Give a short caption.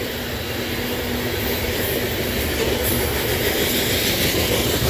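Loaded coal train cars rolling past: a steady rumble of steel wheels on rail, with irregular clacking as the wheels cross rail joints.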